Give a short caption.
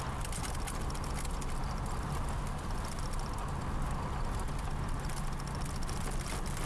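Inside the cabin of a 1983 Pontiac Trans Am on the move: a steady low engine drone under constant road and wind noise.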